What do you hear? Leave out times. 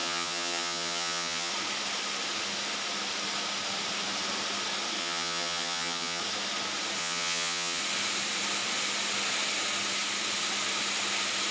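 Fire sprinkler water-spray system discharging under test.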